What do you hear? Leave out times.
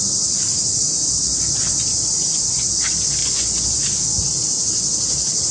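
A steady, unbroken high-pitched chorus of insects, with a few faint ticks scattered through it.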